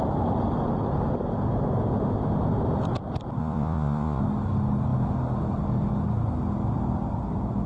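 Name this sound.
traffic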